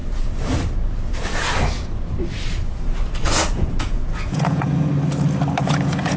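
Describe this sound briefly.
Cabin sofa being pulled out into a bed: its seat and base slide and the cushions are shifted, with swishing, knocks and sharp clicks over a low steady hum.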